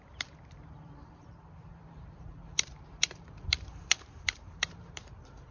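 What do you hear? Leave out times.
Flintknapping.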